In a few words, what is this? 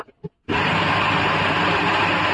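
mixer grinder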